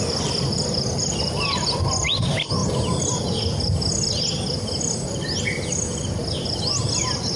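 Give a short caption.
Insects and birds.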